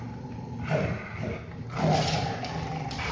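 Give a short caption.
Pit bull and Malinois dogs growling and snarling in rough play, tugging and wrestling over a toy. Loud, near-continuous bouts with short pauses.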